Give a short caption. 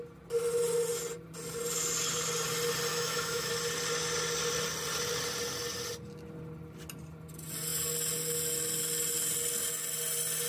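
Wood lathe running with a steady hum while a hand-held turning tool cuts a spinning spindle of dry tea tree (melaleuca) wood. The cutting makes a hissing, rasping sound in several long passes, with brief pauses as the tool is eased off the wood.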